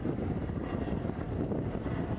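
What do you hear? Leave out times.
Steady wind rush on a helmet-mounted camera's microphone from riding a mountain bike, loud and strongest in the low range, with no breaks.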